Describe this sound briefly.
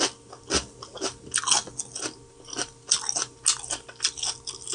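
A person chewing mouthfuls of crisp raw vegetables and fruit close to the microphone.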